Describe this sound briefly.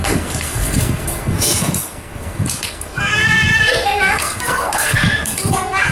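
High-pitched voices talking and calling out in the background, like children at play, over short clicks and rubbing from hands working spice into raw catfish in a plastic tub.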